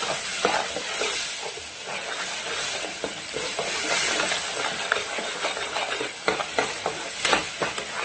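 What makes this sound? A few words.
frying food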